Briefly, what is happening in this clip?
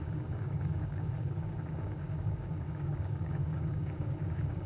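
Chicken afritada stew simmering in a pot on a gas stove: a steady bubbling hiss over a low hum, with a few faint clicks.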